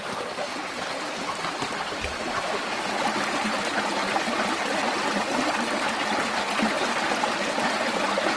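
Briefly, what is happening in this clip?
A shallow rocky stream runs steadily over stones.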